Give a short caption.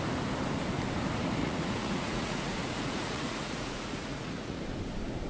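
Sea waves breaking on a shingle beach, with wind buffeting the microphone.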